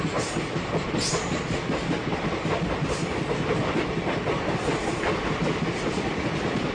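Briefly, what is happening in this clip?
ICF passenger coach of an express train running at speed: a loud, steady rumble of wheels on rail with sharp clicks and clatter from the wheels and coach.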